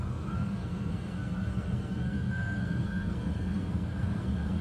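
Simulated Boeing 737NG jet engines spooling up to takeoff thrust: a whine rising in pitch that levels off about two and a half seconds in, over a steady low rumble of the takeoff roll.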